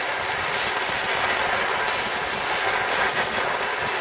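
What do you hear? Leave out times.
Handheld butane blowtorch flame burning with a steady hiss as it heats a lead fishing weight.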